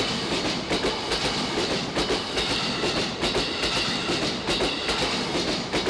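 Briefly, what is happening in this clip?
A JR East E233-series electric commuter train passes close by with rapid wheel clatter over rail joints and points.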